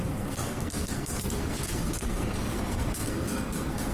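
Skunk's claws clicking irregularly on a tile floor as it scurries about, a scatter of faint, sharp ticks.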